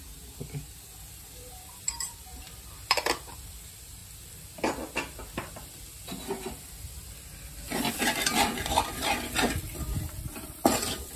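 Metal spatula stirring and scraping a frying spice-and-vegetable mixture in an aluminium pot, with the food sizzling. A few isolated clicks come first; the steady scraping and clattering starts about seven and a half seconds in.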